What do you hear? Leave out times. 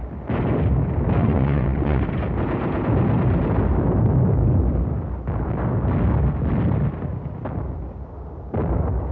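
Battle sound on a 1940s film sound track.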